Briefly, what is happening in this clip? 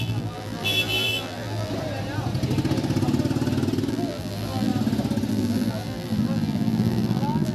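JCB backhoe loader's diesel engine running and revving in steps as the arm works, over crowd chatter.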